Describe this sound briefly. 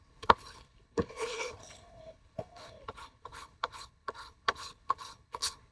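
Kitchen knife chopping small pieces on a wooden cutting board.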